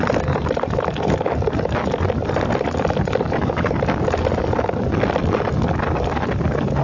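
Wind buffeting the phone's microphone during a motorcycle ride, a steady rough rush with constant flutter, and the motorcycle's engine running as a low hum underneath.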